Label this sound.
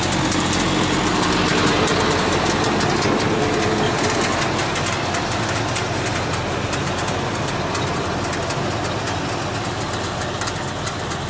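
tractor engine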